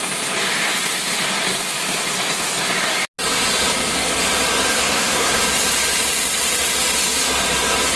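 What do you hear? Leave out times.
Belt grinder running with a knife's wooden handle pressed against the moving sanding belt, a loud steady hiss.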